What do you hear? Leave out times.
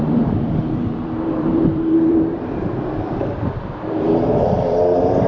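Road traffic passing on the busy street below the bridge, a steady rush of cars.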